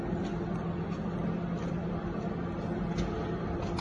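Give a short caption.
Automatic wonton-wrapper machine running: a steady motor hum with a low drone, overlaid by faint, irregular light ticks from its moving parts.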